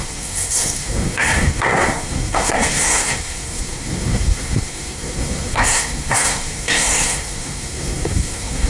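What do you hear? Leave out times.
Chef's knife chopping an onion on a wooden chopping board: irregular knocks of the blade on the board.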